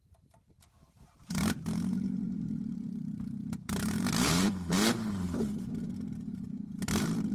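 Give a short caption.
Toyota Corolla's engine being driven hard, revving up and dropping back again and again, with sharp knocks and rattles from the car.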